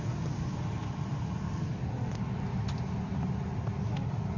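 Steady road and engine rumble heard from inside a moving car, with a few faint clicks in the second half.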